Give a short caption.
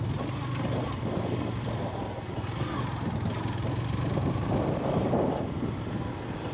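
Yamaha FZ-S motorcycle's single-cylinder engine running steadily at low speed, heard from the rider's seat.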